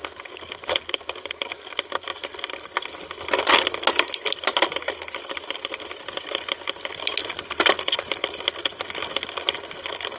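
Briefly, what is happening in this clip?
Mountain bike rattling and clattering as it rides down a rough dirt trail, with a run of sharp knocks from bumps and roots.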